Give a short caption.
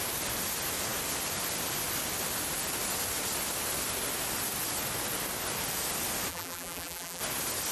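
Compressed-air blow gun hissing steadily as it blows sanding dust off a carved wooden sign.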